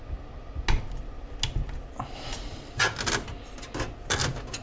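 Sleeved PC power cables being pushed into place beside a graphics card inside a computer case: a few sharp plastic clicks followed by bursts of rubbing and rustling as the cables and connectors are pressed and seated.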